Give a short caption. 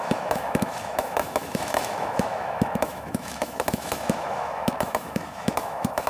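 Three 25-shot consumer firework repeater cakes firing together.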